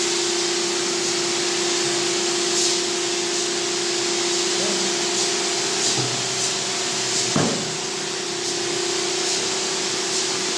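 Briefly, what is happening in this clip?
Gravity-feed air spray gun hissing steadily as it sprays wood finish, with a steady hum underneath.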